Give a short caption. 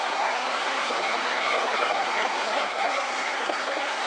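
Electric commuter trains at a station platform. First a JR E235-series Yamanote Line train runs with a steady high-pitched tone over its running noise.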